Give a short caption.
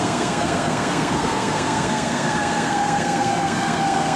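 Electric commuter trains in a large station.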